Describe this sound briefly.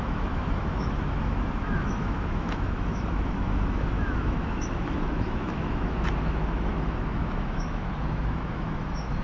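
Steady road traffic, with cars and other vehicles passing and swelling in and out.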